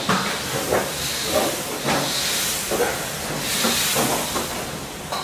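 A knife working yard-long beans on a cutting board: about seven irregular knocks and scrapes, with patches of hiss.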